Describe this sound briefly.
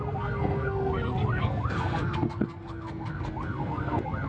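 Fireworks display.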